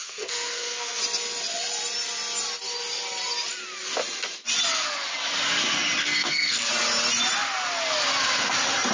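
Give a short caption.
Handheld circular saw ripping a wooden 2x3 lengthwise into strips, in several short segments with abrupt breaks between them.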